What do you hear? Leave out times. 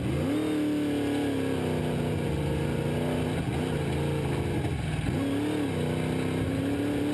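Dirt modified's V8 engine heard from inside the cockpit, running at low speed.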